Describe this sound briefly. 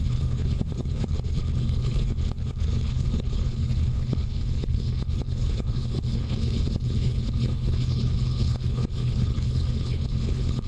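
Inflatable hovercraft's engine and caged propeller running steadily as it travels over snow, loud and continuous.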